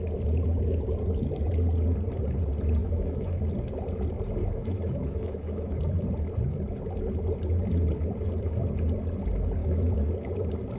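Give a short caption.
River current recorded underwater by a waterproof action camera resting on a pebble bed: a dense, muffled rush and rumble of flowing water, heaviest in the deep range.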